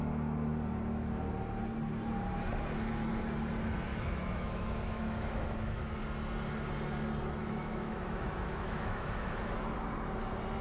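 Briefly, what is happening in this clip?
Wind rumbling on the microphone with road noise from riding a bike.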